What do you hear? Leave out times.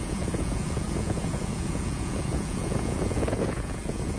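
Helicopter in flight heard from inside the cabin: a loud, steady drone of rotor and engine, heaviest in the low end.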